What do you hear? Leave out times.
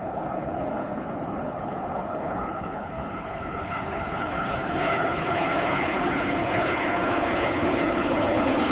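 Jet airliner on approach passing low overhead.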